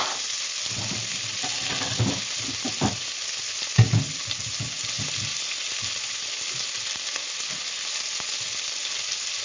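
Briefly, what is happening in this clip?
Chicken feet sautéing with ginger and onion in a metal pot: a steady frying sizzle, with a few scattered knocks.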